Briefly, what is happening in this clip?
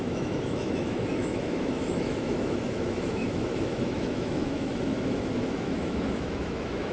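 Freight train of covered sliding-wall wagons and open high-sided wagons rolling past close by: a steady rumble of steel wheels on the rails with brief high squeaks here and there.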